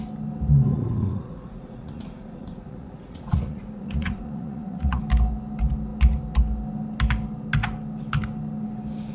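Computer keyboard being typed on in irregular runs of key clicks, most of them in the second half, as a file name is entered, over a steady low hum.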